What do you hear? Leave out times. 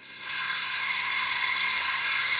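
Pneumatic engraving handpiece run by a GraverMach AT, buzzing steadily as it cuts lettering into a steel knife blade.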